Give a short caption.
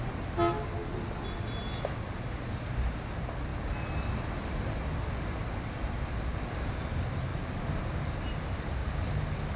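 Steady noise of heavy city traffic, cars, buses and scooters circling a large roundabout.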